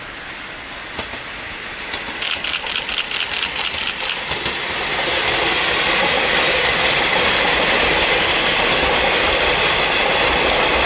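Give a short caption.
A four-car train of old KiHa 20 and KiHa 22 diesel railcars passing.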